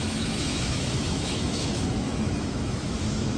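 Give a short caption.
Glass edge seaming machine running, its motor-driven diamond wheels wet-grinding the upper and lower edges of a glass sheet at high speed: a steady, loud hissing machine noise.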